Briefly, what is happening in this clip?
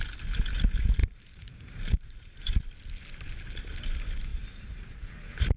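An Intense 951 downhill mountain bike ridden fast down a rough dirt and rock trail: wind rushing over a GoPro's microphone and knobby tyres on loose dirt.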